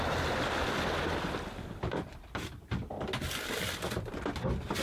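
Steady rush of sea and wind around a sailboat under way. After about two seconds it gives way to a quieter stretch inside the cabin, with scattered short knocks and clicks.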